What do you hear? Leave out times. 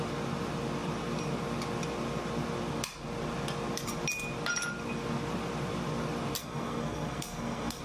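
Scattered, irregular hammer strikes on a round punch and the steel anvil as a hole is punched and drifted through a hot 1/8-inch steel blank, with metallic clinks as tools are set down and short rings after some blows. A steady forge-blower hum runs underneath.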